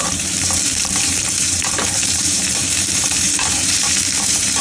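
Sliced onion, red chillies and garlic sizzling steadily in hot oil in a nonstick pan, stirred with a plastic slotted spatula that scrapes and taps against the pan every second or so.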